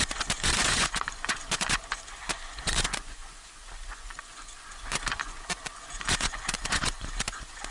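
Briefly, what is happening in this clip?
Downhill mountain bike riding down a dirt forest trail, heard from a helmet camera.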